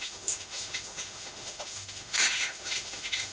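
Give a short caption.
Small kitchen knife cutting button mushrooms into quarters on a plastic chopping board: scattered light taps of the blade on the board.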